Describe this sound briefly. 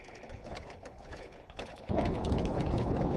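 Bicycle rattling and clicking along a gravel trail.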